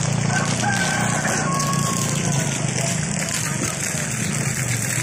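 A rooster crowing once, faintly, about half a second in, its call breaking into a short note and a longer falling one, over a steady low hum.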